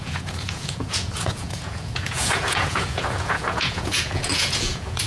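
Papers being handled and shuffled, with scattered light clicks and knocks on a table and one sharper knock about halfway through.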